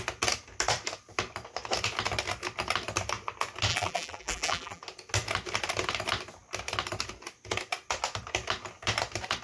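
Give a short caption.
Fast continuous typing on an Oki GE 5632H keyboard with Oki linear gourd-spring switches and PBT dye-sublimated keycaps: a dense stream of key strikes with a somewhat hollow sound, broken by a few brief pauses.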